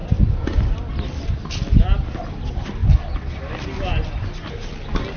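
Voices talking, not close to the microphone, over a steady low rumble, with a couple of sharp knocks, about one and a half seconds in and near the end.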